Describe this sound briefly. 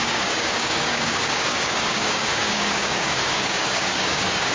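Pulling tractor engine running hard on a hub dyno, a loud, dense, steady roar.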